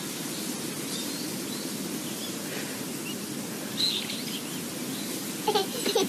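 Outdoor ambience: a steady low background noise with faint bird chirps now and then, and a few short sharp sounds about five and a half seconds in.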